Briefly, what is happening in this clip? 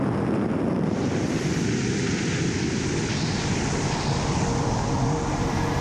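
Propeller airplane in flight heard up close, a loud steady mix of engine drone and rushing air.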